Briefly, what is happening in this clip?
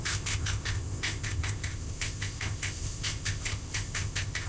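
Computer keyboard typing: a long, irregular run of quick key clicks over a steady low hum.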